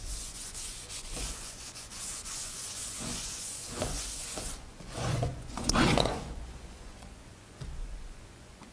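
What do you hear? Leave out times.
Rag rubbing olive oil into a hardwood cutting board: a steady, hissing wipe of cloth over the oiled wood surface.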